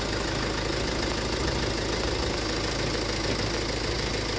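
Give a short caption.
Suzuki Grand Vitara's 1.9 DDiS four-cylinder turbo-diesel idling steadily, left running so that air can be bled out of the cooling system as it is topped up with coolant.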